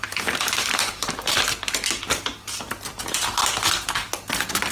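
Metallised anti-static bag crinkling in the hands in irregular crackles as a circuit board is slid out of it.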